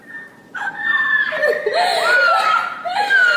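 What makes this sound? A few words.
laughter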